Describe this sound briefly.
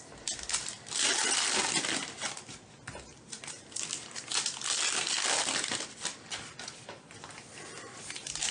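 Foil trading-card pack wrappers being torn open and crinkled in the hands, in irregular bursts with quieter gaps between.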